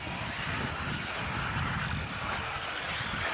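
Four-wheel-drive RC buggies racing on a dirt track: a steady, even wash of distant motor whine and track noise with a low rumble underneath.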